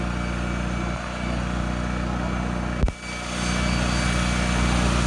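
Thunder Tiger CX180 coaxial unmanned helicopter hovering, running with a steady mechanical hum. A single sharp click comes about two and a half seconds in, after which the hum is a little louder.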